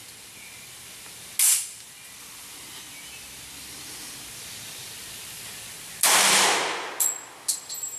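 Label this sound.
pistol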